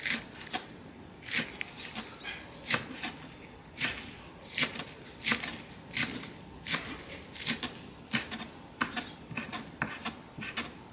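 Knife slicing green onions on a wooden cutting board: a steady rhythm of crisp cuts through the stalks onto the board, a little over one a second, lighter toward the end.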